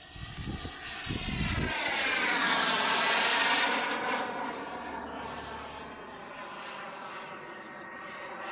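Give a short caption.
Model T-45 Navy Hawk jet flying by, its jet noise swelling and sweeping in pitch as it passes.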